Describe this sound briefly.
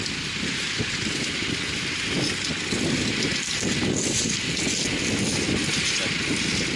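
A pair of horses pulling a plough: harness chains and plough rattle and click over a steady high hiss, with onlookers talking at intervals.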